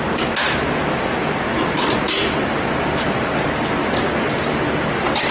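Kitchenware handled on a counter: sharp clacks and knocks of a metal pot or bowl and its lid, in small clusters just under half a second in, about two seconds in, and near the end, over a steady background hiss.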